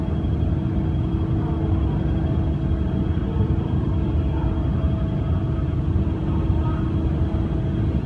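Underground railway platform ambience: a steady low rumble with a constant hum running through it and no change from start to finish.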